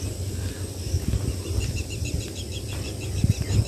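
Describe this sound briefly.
Rural outdoor ambience: birds calling in fast runs of repeated notes over a steady high insect drone, with the soft irregular thuds of a walker's footsteps on a paved road.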